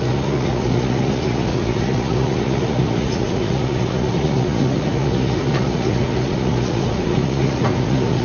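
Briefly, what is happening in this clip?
Aquarium air pump and filter running: a steady low hum under an even hiss of bubbling water, with a few faint ticks.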